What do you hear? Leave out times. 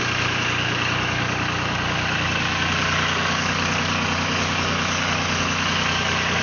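A 5.9 Cummins 24-valve inline-six turbodiesel idling steadily while still warming up after a cold start. It is heard at the tailpipe first.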